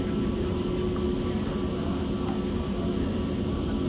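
Steady cabin hum and air rush inside an Airbus A320neo airliner, with a few faint steady tones over an even low rumble.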